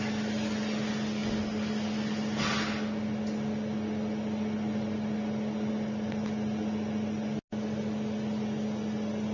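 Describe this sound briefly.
A steady machine hum with one strong low tone, like an air conditioner or equipment fan running.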